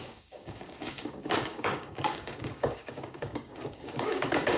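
Irregular clicks and taps of cardboard packaging being handled and opened, as a small candle is taken out of an advent calendar compartment.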